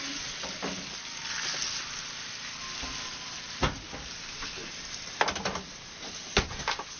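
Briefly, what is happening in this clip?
Floured yellow belly fillets sizzling steadily in hot olive oil in a frying pan, with scattered scrapes and knocks of a spatula against the pan as the fillets are flipped.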